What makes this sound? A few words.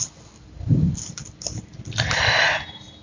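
paper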